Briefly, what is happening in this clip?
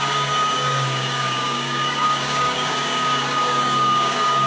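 Vintage upright bag vacuum cleaner running with a steady high motor whine as it is pushed back and forth over carpet.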